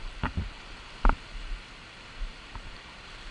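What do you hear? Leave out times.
Steady rush of a shallow, fast river over rocks. Scattered sharp clicks and knocks, about a dozen at irregular times, come from handling the spinning rod and reel close to the body-mounted microphone.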